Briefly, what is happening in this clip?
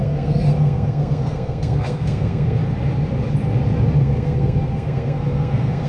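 Kawasaki–CRRC Sifang C151C metro car running at speed with a loud, steady rumble: its flat-spotted wheels pound the rails, and the wheels make extra noise on top of the usual flat-wheel sound.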